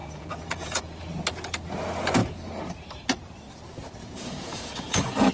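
Sharp clicks and knocks of handling inside a camper van: latches, drawers and the lid of a Waeco portable fridge, the loudest click a little before the end as the fridge lid is opened. Under them a low steady hum fades out about two-thirds of the way through.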